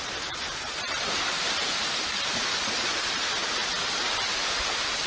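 Steady hiss of small waves breaking along a flat sandy shore, with an uneven low rumble of wind on the microphone.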